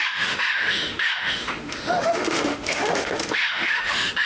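Miniature Pinschers barking and yipping in quick, repeated short barks.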